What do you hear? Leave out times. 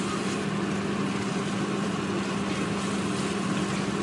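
Beef liver with onions and peppers frying in a wok, stirred with a wooden spoon.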